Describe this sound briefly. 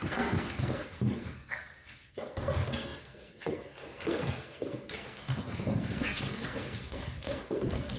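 A Cairn Terrier's claws clicking and scrabbling on a hardwood floor as it runs after a ball, in quick irregular runs with short pauses.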